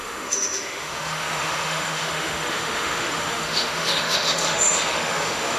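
Small songbird's high, short chirps: three quick notes about half a second in, then a rapid run of about eight notes around four to five seconds in. Underneath runs a steady hiss with a low steady hum.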